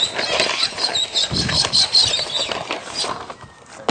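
A coil of flexible plastic horse-fence rail being rolled out over grass, with scattered scuffs and rustles. Birds chirp high and busily in the background.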